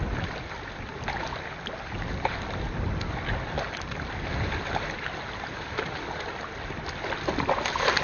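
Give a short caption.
Wind buffeting the microphone over gently lapping water at a rocky shoreline.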